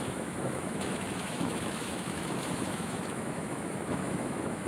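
Steady rush of road and wind noise from a moving vehicle, heard at an open window, with wind buffeting the microphone.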